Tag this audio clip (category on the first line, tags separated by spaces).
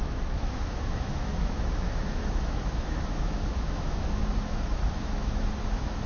Soundscapes > Nature
modified-soundscape artistic-intervention sound-installation nature data-to-sound Dendrophone phenological-recording natural-soundscape weather-data soundscape alice-holt-forest field-recording raspberry-pi